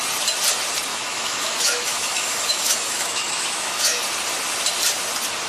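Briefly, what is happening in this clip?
Automatic eye-drop bottle filling and capping machine running.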